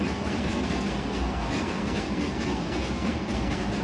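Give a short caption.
Steady crowd din of a basketball game in a large, echoing arena, with a few brief high squeaks from the court.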